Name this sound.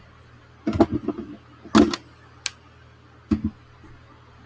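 mouse click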